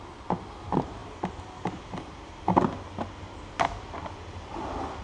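Rubber seal on a 2013 Audi A3's scuttle panel being peeled off the base of the windscreen: a string of short, uneven clicks and ticks as it pulls free, the sharpest about four seconds in, with a soft rustle near the end.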